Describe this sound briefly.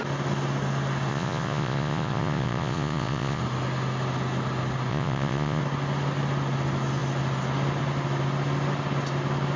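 Heavy diesel engines of mining machinery running, a Euclid R90C haul truck and the shovel loading it, with the engine note shifting up and down.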